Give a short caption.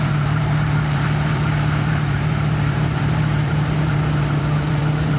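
Bizon Gigant combine harvester running while harvesting, a steady engine drone with a higher steady whine.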